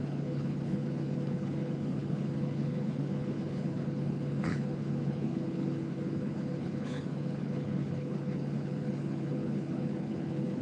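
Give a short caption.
Steady cabin noise inside a taxiing Boeing 737.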